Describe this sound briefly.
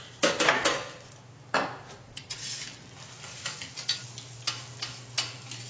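Steel spatula and fork scraping, chopping and tapping kimchi fried rice on a teppanyaki griddle, a fast run of clicks and scrapes over a sizzle.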